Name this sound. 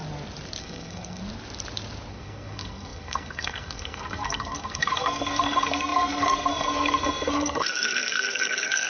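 ram pump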